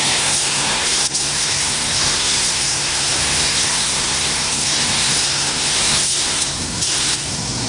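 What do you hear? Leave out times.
Compressed-air gravity-feed spray gun hissing steadily as it sprays car paint onto body panels.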